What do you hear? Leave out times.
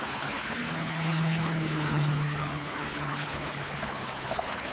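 Steady traffic-like background noise.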